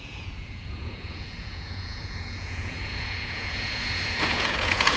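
Twin 80 mm electric ducted fans of an RC MiG-29 jet on landing approach: a thin fan whine that dips slightly in pitch about half a second in, growing louder as the jet nears. A loud rushing noise swells in near the end as it comes close.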